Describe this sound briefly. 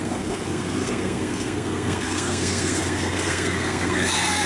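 Small electric motors and gearboxes of radio-controlled scale crawler trucks whining as they drive, over a steady low hum.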